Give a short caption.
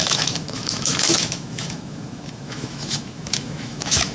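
Trading cards clicking and sliding against each other as they are flipped one by one, with a foil booster pack wrapper crinkling and tearing.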